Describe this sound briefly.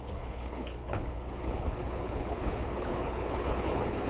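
A few sharp plastic clicks as the lids of a Panda XPB45 twin-tub washer are shut.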